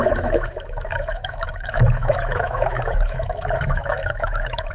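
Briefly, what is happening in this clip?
Water rushing and gurgling past a GoPro's waterproof housing mounted underwater beneath a moving kayak, muffled.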